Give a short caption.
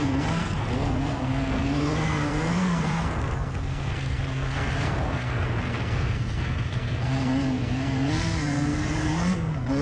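Yamaha YZ125 two-stroke single-cylinder dirt bike engine being ridden hard, its pitch rising and falling continually as the throttle opens and closes.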